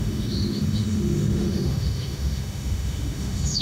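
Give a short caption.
Birds chirping here and there over a steady low background rumble.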